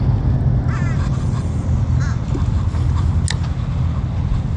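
Wind buffeting the microphone as a steady low rumble, with a few short bird calls about one second and one and a half seconds in. A single sharp click sounds about three seconds in.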